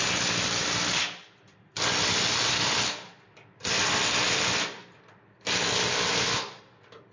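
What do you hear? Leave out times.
Cordless impact wrench hammering nuts down one after another on a bolted fresh-water tank manhole cover.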